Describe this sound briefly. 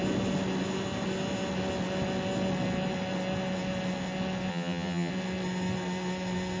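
Radio-controlled model airplane's motor and propeller running at a steady pitch, heard from a camera on board the plane.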